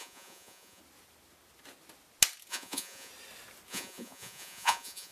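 A few separate sharp clicks and light knocks: scissors snipping small corners off the edge of a plastic stormtrooper helmet shell, and the shell being handled. The sharpest snap comes about halfway through.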